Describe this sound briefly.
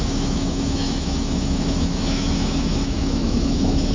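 Robotic wire-fed arc welding: a steady, loud hiss of welding arcs over a constant low hum of the welding cell's machinery.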